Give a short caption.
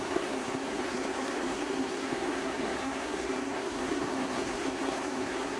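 Hypertherm plasma cutter on a PlasmaCam CNC table cutting 3/16-inch steel plate.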